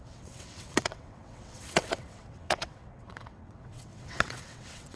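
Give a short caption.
High-heeled shoes stepping on a pavement.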